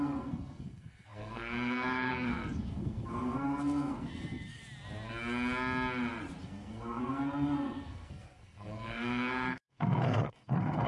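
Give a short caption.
Cattle mooing: a series of long moos, each rising and falling in pitch.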